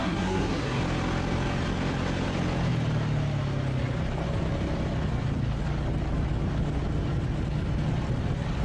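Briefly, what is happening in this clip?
ATV or side-by-side engine running steadily while riding over sand dunes.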